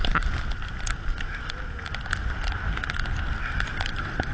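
Skis sliding over packed snow on a downhill run, with scattered scraping clicks from the edges and a low wind rumble on the camera microphone.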